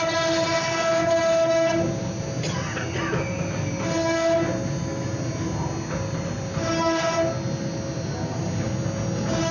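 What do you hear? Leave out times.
CNC router spindle running at high speed as its bit carves relief into a wooden door panel: a steady high whine, with a louder pitched cutting whine that swells several times as the bit bites into the wood.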